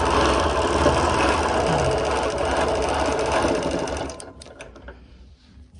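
Bernina quilting machine stitching steadily during free-motion quilting, then stopping about four seconds in, with a few faint clicks after it stops.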